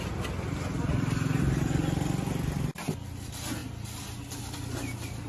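Motor scooter engines and passing road traffic, a steady low rumble, with faint chatter of voices. The sound drops out briefly about two and a half seconds in.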